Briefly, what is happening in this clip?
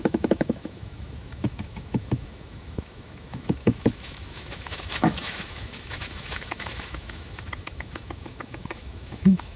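Light steps crunching and rustling dry fallen leaves.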